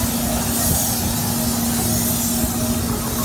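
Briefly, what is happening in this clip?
Fairground kiddie helicopter ride's machinery running: a steady hiss over a steady low hum, with a few soft knocks.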